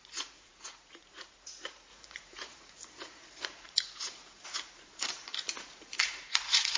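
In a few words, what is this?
chewing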